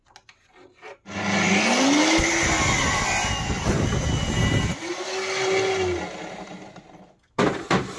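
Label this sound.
power drill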